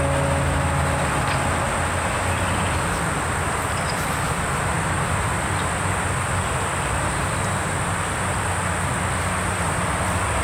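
Insects droning steadily in one continuous high-pitched tone over a soft even hiss of outdoor background noise.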